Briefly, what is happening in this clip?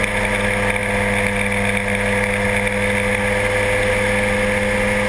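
Kolb ultralight aircraft's engine running steadily in flight, a constant drone.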